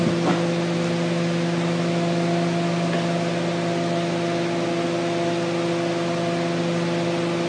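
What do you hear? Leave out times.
Steady hissing with a low, even hum from the running equipment of a glassblowing shop. Three sharp clicks come through.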